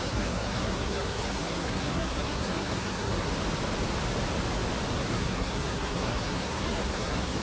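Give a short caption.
Steady rushing of water in a small stream: one even, unbroken noise.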